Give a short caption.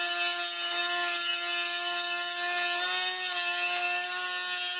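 Table saw of a combination woodworking machine running with a steady whine. Its pitch sags briefly a few times as the blade takes load in the wood.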